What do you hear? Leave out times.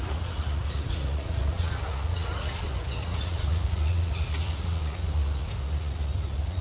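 Insects chirring steadily in a high, rapidly pulsing trill, over a low rumble.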